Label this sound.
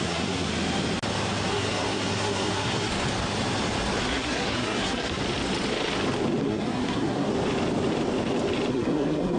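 turboprop aircraft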